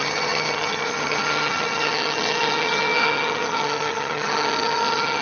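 Electric ducted fan of a 70mm AirField F-16 RC jet whining steadily in flight overhead, its pitch stepping down slightly a little over halfway through.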